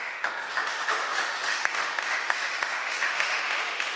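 Applause from a small group of spectators in a sports hall, starting suddenly and tapering off over about four seconds.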